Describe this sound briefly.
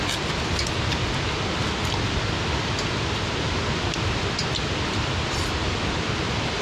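Steady rush of a fast-flowing river, with a few faint clicks scattered through it.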